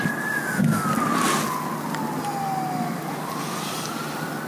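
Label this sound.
fire truck siren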